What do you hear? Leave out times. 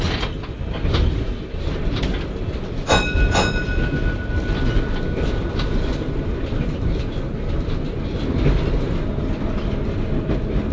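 V3A articulated tram running along its track: a steady rumble of wheels on rails with scattered clicks.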